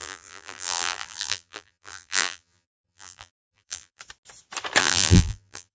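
Scattered faint clicks and crinkling rustles, with one louder, brief rustling burst about five seconds in.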